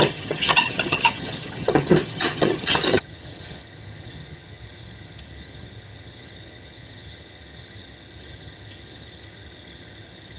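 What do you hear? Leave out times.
Scattered metallic clicks and scrapes of a screwdriver loosening the screws and nuts on a washing machine's metal gearbox mounting plate.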